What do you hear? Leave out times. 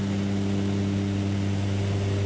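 Light propeller aircraft's engine and propeller drone heard from inside the cabin: a steady, even-pitched hum with a hiss over it, unchanged throughout.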